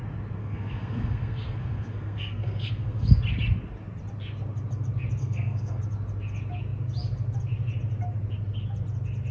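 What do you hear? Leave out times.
Small birds chirping in short, scattered calls over a steady low hum.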